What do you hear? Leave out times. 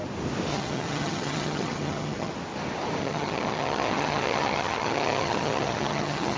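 Steady rush of wind and sea around a square-rigged tall ship under way, with wind buffeting the microphone.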